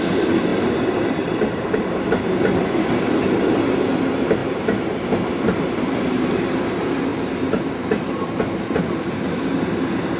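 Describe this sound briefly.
SBB passenger coaches rolling along a station platform, wheels clattering over the track.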